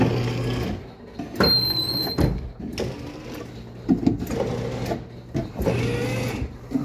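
Small electric drive motors of a water race carnival game moving the racing units along the track, running in stretches of about a second that start and stop, with clicks between them. A short high-pitched tone sounds about a second in.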